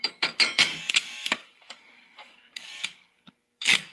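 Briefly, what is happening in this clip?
Stick welding with a 6013 electrode turned down to 60 amps, which makes the arc hard to start. Sharp crackling clicks and sputters come as the rod is scratched and the arc catches and dies.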